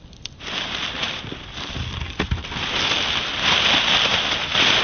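Clear plastic drop sheet crinkling and rustling as someone moves about inside a plastic-and-Mylar lean-to shelter, starting about half a second in, with a louder crackle near the end.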